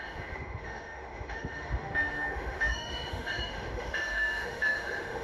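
Railway warning bell ringing in even strokes, about three every two seconds, as a commuter train approaches the station.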